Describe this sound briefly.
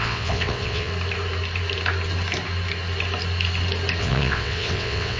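Dried red chillies and cumin seeds sizzling and crackling in hot oil in a pan while a wooden spatula stirs them: the tadka (tempering) for dal being fried.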